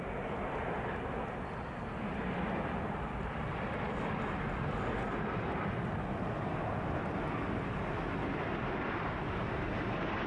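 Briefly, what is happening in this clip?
Jet engines of an Air Canada Boeing 737 MAX 8 (CFM LEAP-1B turbofans) on landing.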